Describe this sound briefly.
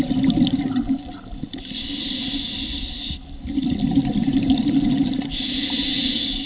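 A scuba diver breathing through a regulator underwater: a short hiss on each inhale alternating with low rumbling exhaust bubbles on each exhale, about eight slow, even breaths.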